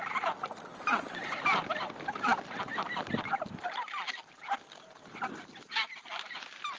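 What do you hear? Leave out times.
A flock of greylag geese honking and calling almost without pause while they feed, with many quick taps of bills pecking grain off the pavement.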